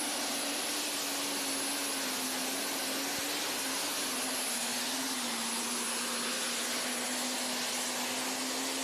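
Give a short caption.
Case IH super stock diesel pulling tractor engine running flat out under full load while pulling the sled.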